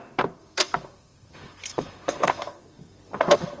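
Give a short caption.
A series of irregular sharp knocks and clatters, about twenty in all, like hard objects being struck or set down.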